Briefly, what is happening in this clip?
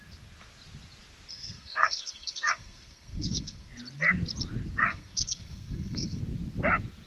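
Coyote-like whining calls.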